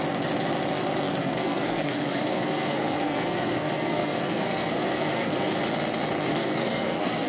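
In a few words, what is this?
motorcycle engine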